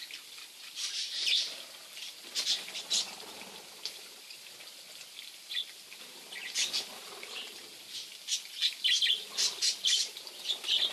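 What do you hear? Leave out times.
A small flock of budgerigars chirping and chattering continuously in rapid, high-pitched warbles.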